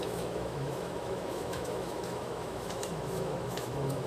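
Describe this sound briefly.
A square of origami paper rustling and crinkling as it is folded and creased by hand, in scattered short sharp crackles.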